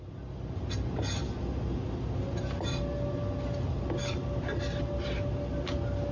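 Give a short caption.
Kitchen knife slicing pork jowl on a cutting board.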